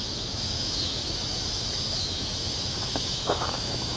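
Steady, high-pitched chorus of insects, with a few faint footsteps on gravel from about three seconds in.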